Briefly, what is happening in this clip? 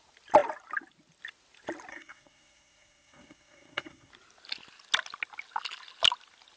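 Seawater sloshing and trickling around a submerged action camera.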